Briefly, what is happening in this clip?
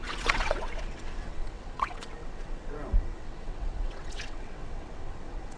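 A hooked fish thrashing at the water's surface beside the boat: a few separate splashes.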